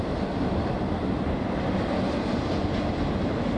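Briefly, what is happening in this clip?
Freight train rolling past.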